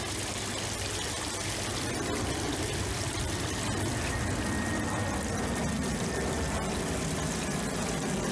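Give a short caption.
Water trickling and pouring steadily over the edges of shallow stone steps into a garden pond.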